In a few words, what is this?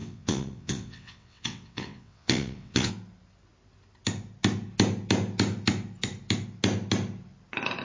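hammer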